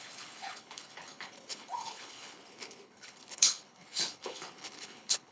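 A few short, high dog whines, with sharp clicks and clatters as dog leads are handled over a tiled floor, the loudest click about three and a half seconds in.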